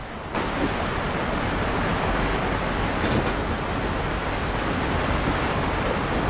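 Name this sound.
rain and wind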